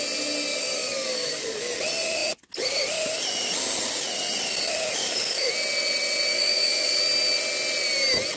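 Power drill with a 1/8-inch bit drilling a pilot hole through a broken, rusted steel bolt. The motor whine rises as it spins up, stops briefly about two and a half seconds in, then runs at a steady pitch and winds down near the end.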